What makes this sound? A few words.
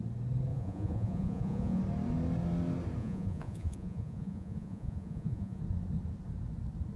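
car engine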